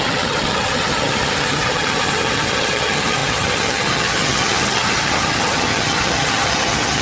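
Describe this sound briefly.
Mountain stream's waterfall rushing loudly into a deep pool, a steady hiss of falling water.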